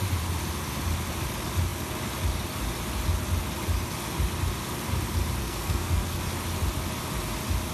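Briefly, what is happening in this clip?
Jets and waterfall of an Artesian South Seas 748B spa running, water churning and splashing steadily over a low, uneven pump rumble.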